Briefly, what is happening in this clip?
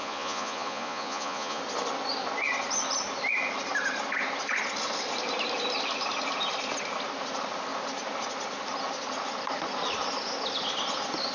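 Steady chorus of insects in grassland.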